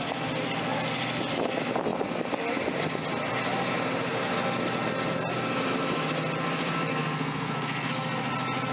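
Passenger coaches rolling past, then the diesel engine of the Class 68 locomotive propelling at the rear of the train comes in, a steady low drone that grows stronger from about five and a half seconds in.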